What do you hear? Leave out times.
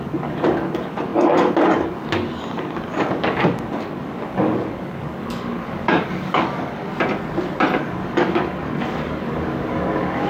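Metal clanks and knocks of a gas hob's pan supports and burner caps being lifted off and set down on the stainless steel top.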